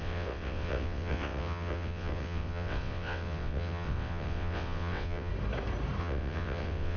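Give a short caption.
Loaded freight flatcars rolling steadily past: a continuous rumble of steel wheels on rail, with repeated clicks as the trucks cross rail joints.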